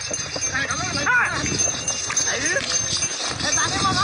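Men shouting short, rising-and-falling calls to urge on a pair of running bullocks, over hoofbeats on dry packed ground. A single sharp snap comes near the three-second mark.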